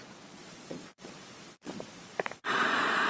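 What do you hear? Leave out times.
Chalk scratching on wooden floorboards in short, irregular strokes as letters are written.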